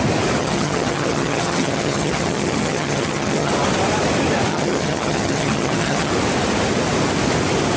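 Swift stream current rushing steadily, heard close to the water.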